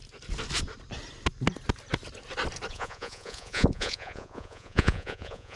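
Border collie panting close up as it jumps up against a person, with sharp bumps and rustles of paws and fur, the loudest about three and a half and four and a half seconds in.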